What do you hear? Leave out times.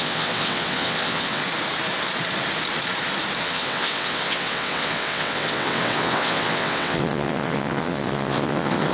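Heavy rain pouring steadily onto the street.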